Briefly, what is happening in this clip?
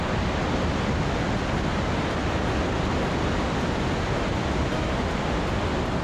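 Loud, steady rush of a rocky mountain stream cascading over boulders.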